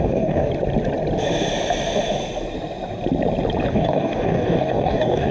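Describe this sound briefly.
Scuba diver breathing through a regulator underwater. Each breath is a short hiss on the inhale.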